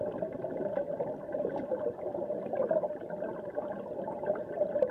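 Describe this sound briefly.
Underwater noise in a swimming pool: scuba regulator bubbles and water moving past the camera, a continuous rushing hiss that drops away briefly a few times.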